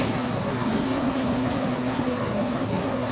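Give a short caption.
Stockholm Metro C14 train standing at a platform, its onboard equipment giving a steady hum with a constant low drone and a few fainter steady tones. A few faint clicks sound over it.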